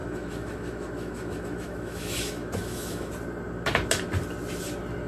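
Pencil scratching on paper in short strokes as words on a worksheet are underlined, with a few sharper taps about four seconds in, over a steady low hum.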